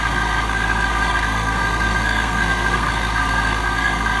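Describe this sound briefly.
Anest Iwata FX7601 PIXIE oil-free air compressor running steadily, a constant motor-and-pump hum with a high whine on top.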